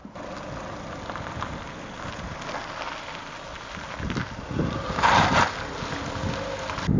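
A car door shuts with a thud at the very start; then a small hatchback pulls away over a wet road, its engine and tyres on the wet surface heard at a distance. Near the end wind starts buffeting the microphone loudly.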